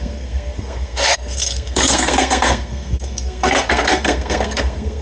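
Metal kitchen utensils and dishes clinking and knocking together in several short clusters, over a low steady hum.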